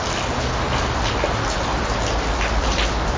Yville-sur-Seine, France - Rainy day
In a pasture, it's raining a lot. All is wet and we are waiting in a barn.
17 September 2016